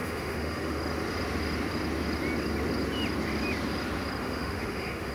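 Outdoor ambience: an insect chirping in a steady train of high, evenly spaced pulses, a few short bird chirps around the middle, and a steady low hum underneath.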